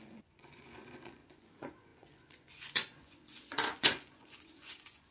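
A few scattered sharp clicks and taps of small objects handled on a wooden board, as a pen is set down and a ruler and a paper-wrapped chipboard strip are moved; the two loudest come about two and a half and three and a half seconds in.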